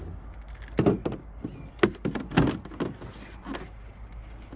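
Several sharp plastic knocks and clunks as the RC catamaran's hull and polycarbonate canopy are handled and the canopy is taken off the hatch. The loudest come about one, two and two and a half seconds in, with a last one nearer four seconds.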